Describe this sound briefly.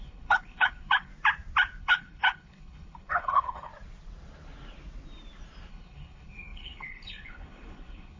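Rio Grande wild turkeys calling.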